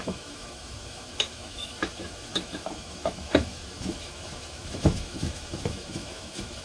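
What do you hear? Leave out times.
Scattered light clicks, taps and handling noises of metal carburetor parts as the Kawasaki Ninja 500R's twin-carburetor bank is worked on by hand with a screwdriver. The handling is busiest early on.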